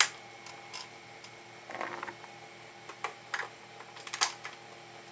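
Scattered small plastic clicks and taps of batteries being fitted into a toy robot's battery compartment, the sharpest just after the start and another about four seconds in.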